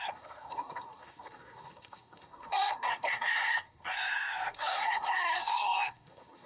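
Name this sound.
rooster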